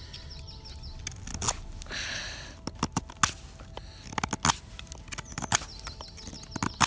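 White-steel carving knife cutting and shaving a small piece of wood by hand: a quick, irregular run of short, crisp strokes, with one longer scraping cut about two seconds in.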